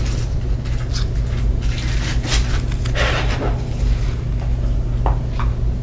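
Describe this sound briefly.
Stiff printed game cards handled by hand: soft rustles and light clicks as the cards slide and are fanned against each other, over a steady low hum.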